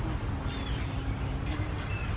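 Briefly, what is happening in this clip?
Outdoor ambience: a few faint, short bird chirps over a steady low rumble.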